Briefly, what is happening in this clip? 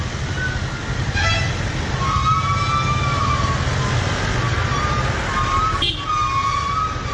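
Motorcycle engine running at low speed in slow traffic, a steady low rumble. A wavering high-pitched tone sounds over it, breaking off briefly a few times.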